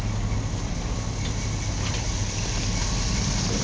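Engine of an approaching 1978 Chevrolet Monte Carlo lowrider, a steady low rumble that grows louder near the end.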